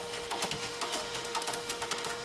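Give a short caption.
Antique single-cylinder flywheel gas engine running, with a fast steady clatter of valve gear and belt-driven machinery and a steady hum underneath.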